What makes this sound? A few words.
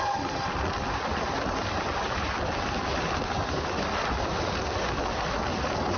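train horn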